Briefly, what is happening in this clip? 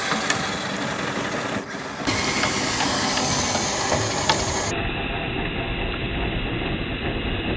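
Small electric motor and gearbox of a Redcat Gen8 RC crawler whirring steadily as the truck drives through deep snow on chained tyres.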